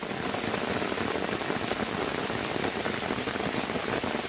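Loud, steady water noise: a dense hiss full of small splashes and patters, like heavy rain or fast-rushing water.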